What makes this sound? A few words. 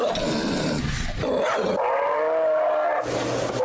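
dog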